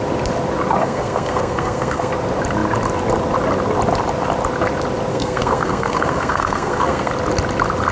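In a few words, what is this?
pouring water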